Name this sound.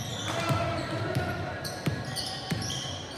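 basketball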